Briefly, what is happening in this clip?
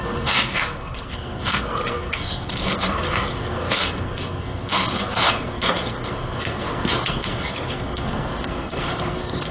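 Heavyweight slot-insulation paper (555 paper) being folded and pushed into the slots of an electric motor's steel stator core: irregular crisp scraping and crackling strokes as the paper drags through the slots.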